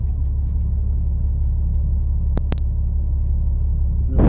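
Semi truck driving on the highway, a steady low rumble, with two light clicks about two and a half seconds in and a loud thump near the end.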